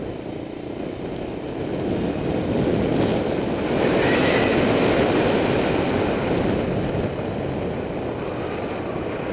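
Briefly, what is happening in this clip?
Motorbike riding along a winding road.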